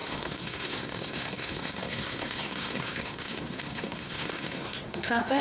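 Paper flower petals crinkling and rustling as they are handled, pressed and cupped by hand. A brief voice comes in near the end.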